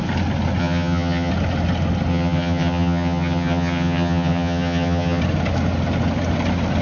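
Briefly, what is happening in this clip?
Steady diesel drone of a rice combine harvester's engine.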